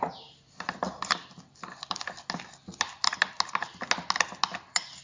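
Metal spoon clicking and scraping against a ceramic plate while stirring thick gram-flour (besan) batter, a rapid, irregular run of clicks.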